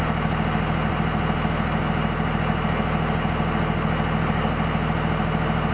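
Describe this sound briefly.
2001 Dodge Ram's 5.9-litre Cummins inline-six turbo diesel idling steadily at warm idle, just under 1000 rpm, with no sign of a miss.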